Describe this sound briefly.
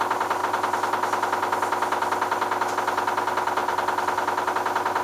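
LG direct-drive washing machine drum spinning at a steady speed during the intermediate spin between wash and rinse, with a steady motor whine and an even, fast whirring pulse.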